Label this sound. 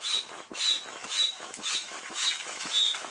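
air pump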